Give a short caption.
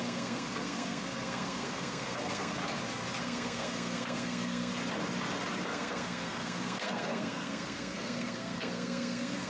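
Caterpillar long-reach excavator's diesel engine running steadily as it digs, with irregular knocks and clanks from the bucket and boom working in the mud.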